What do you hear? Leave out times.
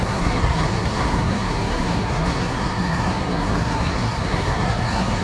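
Car cruising at highway speed.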